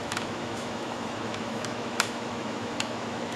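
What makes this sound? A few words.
microwave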